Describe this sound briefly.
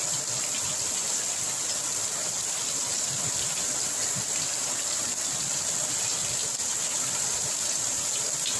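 Heavy rain pouring steadily onto trees, leaves and the ground, an even hiss that does not let up.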